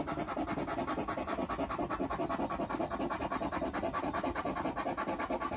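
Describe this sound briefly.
Scratch-off lottery ticket being scratched with a round blue scratcher.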